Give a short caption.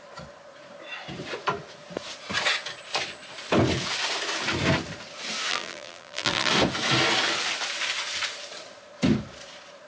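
OSB sheets and wooden frame pieces being handled and fitted into a raised floor frame: scattered knocks of wood on wood, with stretches of scraping and rustling plastic sheeting in between.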